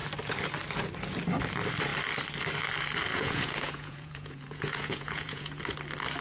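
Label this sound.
bubble wrap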